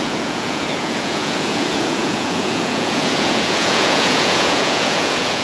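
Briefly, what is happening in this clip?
Gulf surf breaking and washing up the beach, with wind on the microphone: a steady rushing noise.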